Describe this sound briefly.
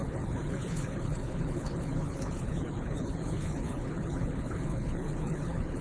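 Whirlpool bathtub jets running: a steady rush of churning water over a low motor hum.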